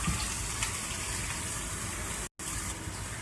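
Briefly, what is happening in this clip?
Chopped kokoreç sizzling in clay roof-tile dishes.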